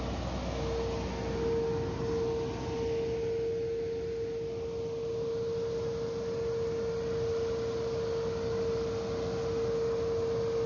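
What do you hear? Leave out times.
Nut sweeper running, a constant whine held at one pitch over steady machine noise.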